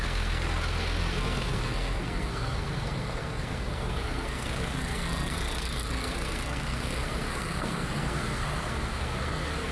Yangming St., Banqiao Dist., New Taipei City - walking in the Street
walking in the Street, Footsteps and Traffic Sound
Banqiao District, New Taipei City, Taiwan, 29 July 2015, ~16:00